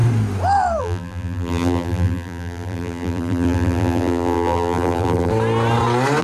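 Honda Civic four-cylinder engine running just after its first start on a new wiring harness. The revs fall off quickly about a second in, then climb slowly for several seconds and drop back near the end, an uneven surging idle.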